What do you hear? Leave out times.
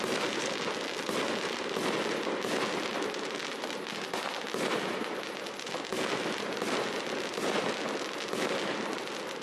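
Aerial fireworks firing in rapid succession, many bangs and pops running together without a pause.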